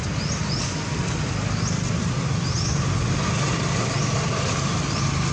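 Steady outdoor background with a low hum like distant traffic, and a short, high, rising chirp repeating about once a second.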